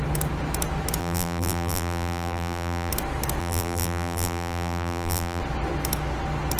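Computer mouse clicking, a run of light irregular clicks, some close together in pairs, over a faint steady background hum.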